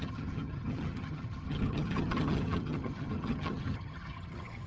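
Pedal kayak rolling on its landing-gear wheels over pavement and down a boat ramp: a rough, steady rumble with scattered clicks and knocks, dropping off about four seconds in.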